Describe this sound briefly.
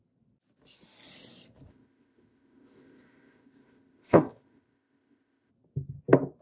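Things handled on a desktop.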